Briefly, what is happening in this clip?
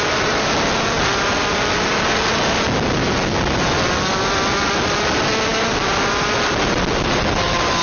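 An 80cc two-stroke shifter kart engine heard on board at racing speed. It rises in pitch again and again as it revs up through the gears, dropping briefly between rises, with wind noise on the microphone.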